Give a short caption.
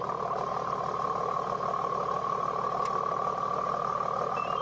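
Toyota Land Cruiser HDJ81's 4.2-litre 1HD-T turbo-diesel straight-six being remote-started: a brief crank.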